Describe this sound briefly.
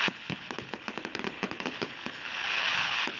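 Fireworks display: a rapid, near-continuous barrage of sharp bangs and cracks from bursting shells.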